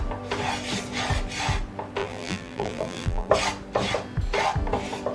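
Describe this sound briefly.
Silicone spatula scraping dry curry powder and whole spices around a nonstick pan in repeated rasping strokes as they dry-roast, with a couple of sharper knocks of the spatula on the pan.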